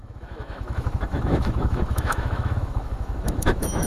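Motorcycle engine running at low speed over a rocky track, getting louder over the first two seconds and then holding steady, with a few sharp clicks.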